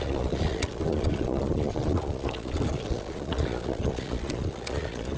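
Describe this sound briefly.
Strong wind buffeting the microphone in a steady low rumble.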